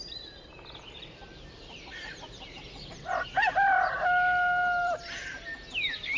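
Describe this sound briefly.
A domestic cat purring steadily, in a low rhythmic rumble.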